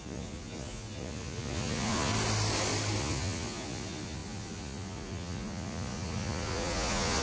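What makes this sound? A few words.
road traffic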